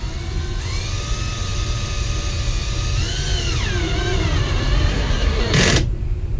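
Cordless drill driving a roofing screw into the wall: a steady motor whine whose pitch rises and then drops about three and a half seconds in, ending with a short, loud burst about five and a half seconds in.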